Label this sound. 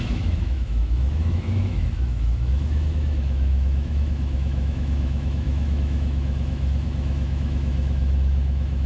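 truck engine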